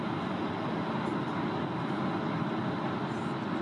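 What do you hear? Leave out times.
Steady cabin noise inside an Airbus A220-100 jetliner at cruise: an even rush of airflow over the fuselage blended with the hum of its Pratt & Whitney geared turbofan engines, unchanging throughout.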